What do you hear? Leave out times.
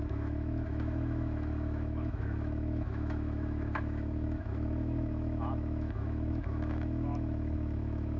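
Side-by-side UTV engine idling steadily, with a few sharp knocks and clatters.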